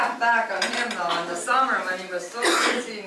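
Speech: a man talking to an audience in a hall, with a brief harsh burst of noise nearly three seconds in.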